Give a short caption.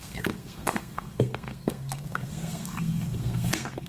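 Close-miked mouth sounds of a man licking, sucking and biting a hard rainbow candy cane: a dense run of wet clicks and taps of the hard candy against teeth and lips.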